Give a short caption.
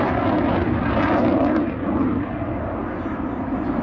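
F-16 Fighting Falcon's single jet engine at high power as the fighter flies past.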